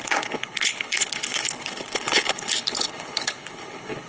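Small paperboard box being opened and handled by hand, its card flaps crackling. There are several sharp crackles in the first two seconds, then fainter rustling.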